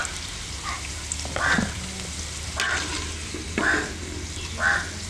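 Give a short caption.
Potatoes sizzling in hot ghee in an aluminium karahi, with a steady frying hiss.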